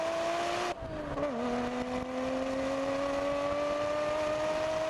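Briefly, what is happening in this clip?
Nissan Skyline GT-R R33's twin-turbo RB26DETT straight-six, on N1 turbos at 0.7 bar boost, pulling hard at full throttle.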